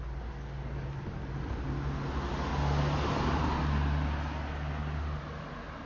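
Street traffic: a motor vehicle's engine running close by, its noise swelling to a peak about halfway through and easing off as it passes, the deep engine hum dropping away near the end.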